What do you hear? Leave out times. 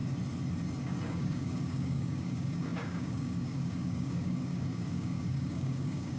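Power forging hammer running idle with a steady low drone and no blows struck.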